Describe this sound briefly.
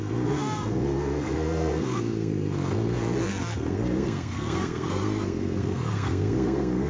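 Small youth quad (peewee ATV) engines racing, revving up and down over and over with the throttle. More than one engine is heard at once at times.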